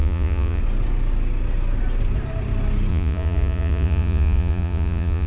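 Tractor diesel engine running steadily, with a faint higher tone coming and going.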